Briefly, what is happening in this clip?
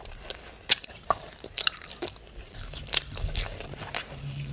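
Close-miked chewing of a mouthful of mutton biryani, with wet mouth smacks and sharp clicks at an irregular pace.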